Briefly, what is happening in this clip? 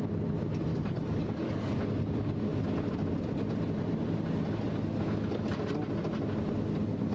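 Mercedes-Benz Actros SLT heavy-haulage tractor heard from inside the cab while driving slowly: the diesel engine runs steadily with road noise.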